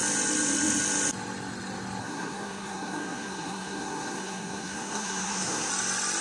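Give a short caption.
Belt-driven wood lathe running steadily, its spinning spindle and belt giving a high whine over a low hum.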